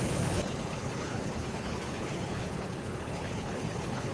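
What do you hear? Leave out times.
Bus engine running with road noise as the bus drives along, heard from inside the passenger cabin; a steady low drone.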